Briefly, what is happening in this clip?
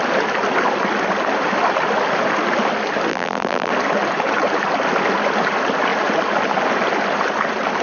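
Small, shallow, clear stream running over rocks, a steady rush of water heard close to the surface.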